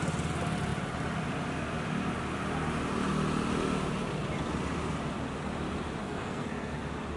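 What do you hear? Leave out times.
Street traffic: vehicle engines running and passing in a continuous rumble that swells a couple of times as vehicles go by.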